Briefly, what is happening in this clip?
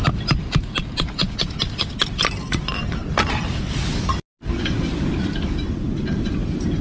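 Batoning with a Mora bushcraft knife: a wooden branch knocking on the knife's metal spine to drive it through a small stick of firewood, sharp knocks and clinks.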